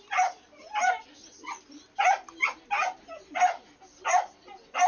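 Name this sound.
dog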